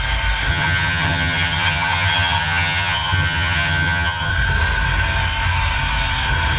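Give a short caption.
Steady underwater noise picked up by a camera in its waterproof housing: a constant low rumble with two steady whining tones, and brief high squeaks now and then.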